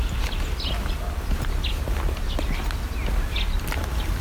I was on a walk with my 10 months old nephew, trying to make him fall asleep. I use to walk him there quite often and even now, when the spring is in bloom, the walk was full of sounds - birds, bees, horses by the side, water and sometime you can hear my nephew blabbing. Wish you would be there with me!